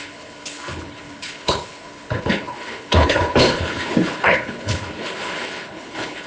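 A plastic tub being tipped and rocked on a tile floor with a puppy inside, making knocks and scrapes. A few light knocks come first, then a denser run of louder knocks and scrapes about three seconds in.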